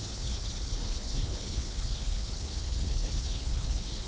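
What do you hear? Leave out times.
Steady high-pitched chorus of insects, such as crickets, with a low rumble underneath.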